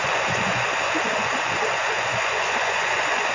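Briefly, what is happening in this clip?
Steady hiss of room noise with a thin high whine, under faint soft thumps and rustles of a child tossing on a bed.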